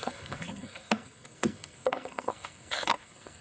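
Irregular footsteps and knocks from a PVC eel trap being carried at a quick walk along a dirt path, over a steady high insect drone.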